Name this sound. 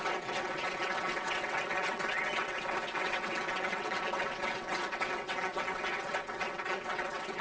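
applause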